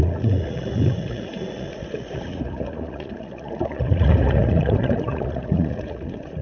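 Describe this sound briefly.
Underwater sound of scuba diving: surging rumbles of exhaled bubbles and water moving past the camera housing.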